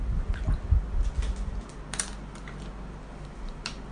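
Scattered light clicks and taps, with low knocks in the first two seconds, then only a few faint clicks.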